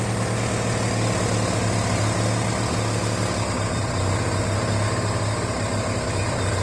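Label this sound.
lawn tractor engine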